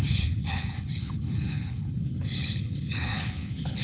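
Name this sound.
breathing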